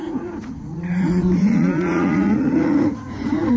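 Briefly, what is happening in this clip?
A herd of beef cows and calves mooing, many drawn-out calls overlapping one another.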